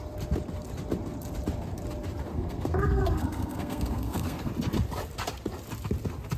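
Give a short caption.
A horse cantering on dirt footing.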